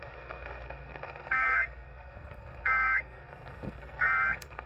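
Emergency Alert System end-of-message data bursts (SAME "NNNN" code) played through a small emergency radio's speaker. There are three identical short, harsh data bursts about a second and a half apart, marking the end of the severe thunderstorm warning broadcast, over a steady low hum of radio background noise.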